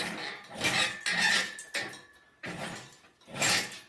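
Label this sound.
engine hoist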